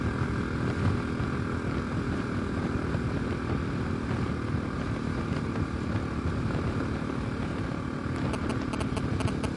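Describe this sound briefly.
Single-cylinder Bajaj Pulsar NS200 motorcycle engine running at a steady pace while riding, at an even level with no revving.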